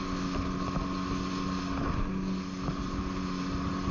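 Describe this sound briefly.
Rigid inflatable boat's engine running steadily at speed, a constant hum under wind rushing over the microphone.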